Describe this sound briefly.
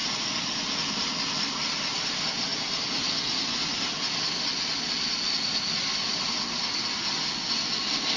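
Mini sawmill's blade running and ripping lengthwise through a wooden plank, a continuous machine noise with a steady high whine over it.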